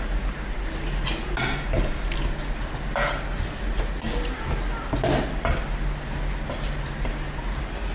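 Metal spoon stirring and tossing shredded bamboo-shoot salad in a stainless steel mixing bowl, with irregular clinks and scrapes of the spoon against the bowl.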